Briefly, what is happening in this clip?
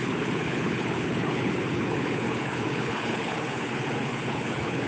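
Compost chopper driven by a small single-cylinder diesel engine running steadily, with the rushing noise of the blades shredding compost material.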